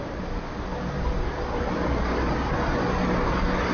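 Road traffic noise: a steady low rumble that slowly grows louder.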